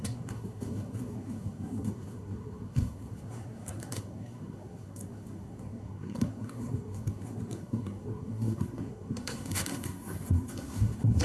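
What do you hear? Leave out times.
Small clicks and scrapes of a screwdriver and wire ends being worked into the screw terminals of an amplifier board.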